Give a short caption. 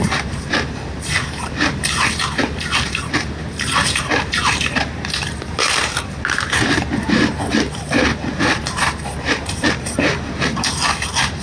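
Biting and chewing a thin frozen sheet of purple ice held to the mouth: irregular sharp crunches and crackles, bite after bite, with short pauses between.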